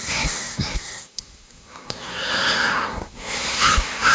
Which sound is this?
MONSTER BREATH 2
Heavy breathing
MKH 416